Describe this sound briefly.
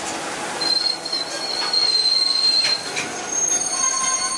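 Cars of a Norfolk Southern manifest freight train rolling past at close range.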